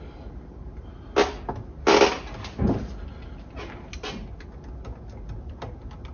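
Small screws and a screwdriver clicking and knocking as a part is screwed onto a cassette deck's tape transport: a few sharp knocks in the first three seconds, the loudest a short clatter a little after two seconds, then scattered faint ticks.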